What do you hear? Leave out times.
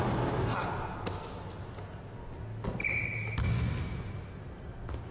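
A basketball being dribbled and bounced on a hardwood gym court.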